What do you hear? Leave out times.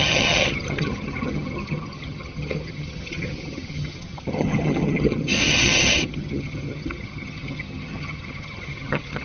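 Scuba regulator breathing heard underwater.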